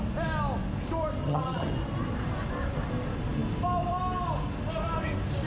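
A man preaching in a loud, shouting voice with long drawn-out syllables, over a steady low rumble of city traffic and street noise.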